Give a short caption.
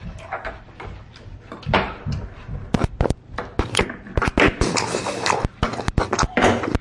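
Close-up chewing and biting of a tortilla wrap filled with steak, kimchi, mashed potato and pepper: wet mouth noises broken by irregular sharp clicks, with no steady rhythm.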